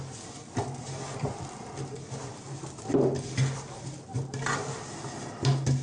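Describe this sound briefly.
Clatter of a metal pot being handled: irregular knocks, clinks and scrapes, over a low hum that comes and goes.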